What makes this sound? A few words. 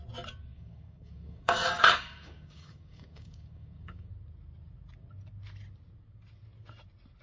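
paint tin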